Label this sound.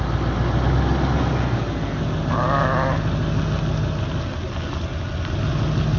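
sheep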